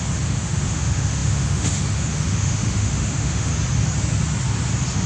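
Steady low rumble with hiss, without any distinct events.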